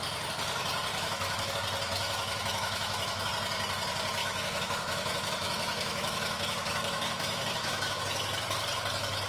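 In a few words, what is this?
motorcycle engine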